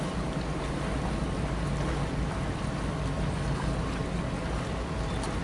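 Gusty wind buffeting the microphone, a steady low rumble and rush over the harbour, with a faint steady hum underneath.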